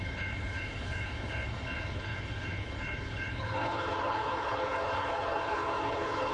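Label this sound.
train horn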